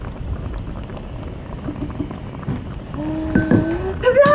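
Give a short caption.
A pot of food simmering softly with a faint bubbling hiss.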